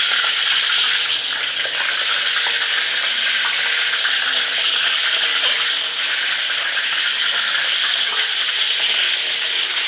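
Peeled boiled eggs frying in hot oil in a wok, a steady sizzle, with a few faint ticks as they are turned with a spatula.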